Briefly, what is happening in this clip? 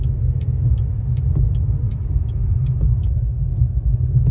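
Road noise inside a moving car: a steady low rumble of tyres and engine.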